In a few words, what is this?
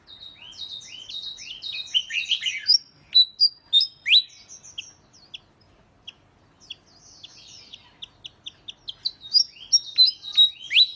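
songbird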